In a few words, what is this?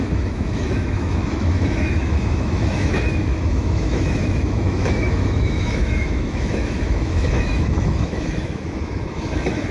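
freight train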